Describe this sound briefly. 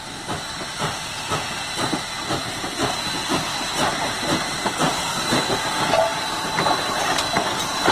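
Steam locomotive working: a steady hiss of steam with many short, irregular chuffs and clanks.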